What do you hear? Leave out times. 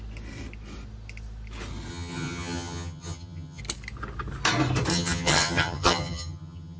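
Snap-off utility knife blade slicing and scraping through leather on a cutting mat.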